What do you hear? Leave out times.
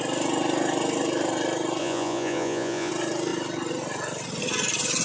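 Vehicle engines running on a road.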